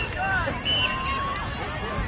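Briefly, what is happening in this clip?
Many overlapping voices of children and adults shouting and calling out, some high-pitched and some drawn out, with no single voice standing out.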